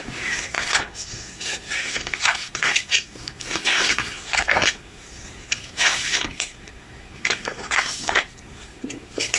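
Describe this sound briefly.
Glossy magazine pages being turned by hand: paper rustling and swishing, with a string of crisp flicks and snaps as the pages move and fall.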